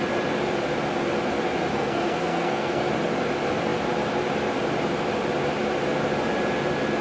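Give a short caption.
Cabin noise of a Proterra ZX5 battery-electric transit bus on the move: steady road and tyre noise under several steady whines from the electric drive and ventilation.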